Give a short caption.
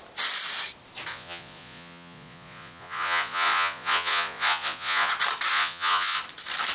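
A hand pad rubbed briskly back and forth along a freshly coated steel Mauser 98k bayonet scabbard.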